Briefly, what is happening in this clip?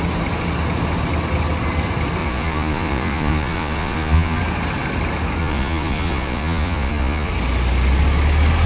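Single-deck city bus running at a standstill.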